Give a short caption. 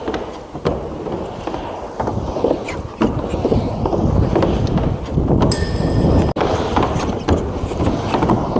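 Skateboard wheels rolling on the vert ramp, a rumble that swells and fades as the board rides back and forth through the transitions, with frequent sharp knocks from the board and trucks.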